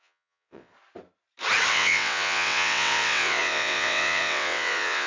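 Electric drill boring a keel bolt hole into the wooden keel with a long auger bit. It starts about a second in and runs steadily until it stops sharply at the end, its motor pitch sagging and recovering under the load of the cut. Two light knocks come before it starts.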